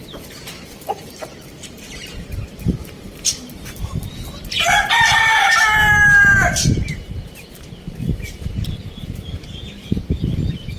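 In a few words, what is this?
rooster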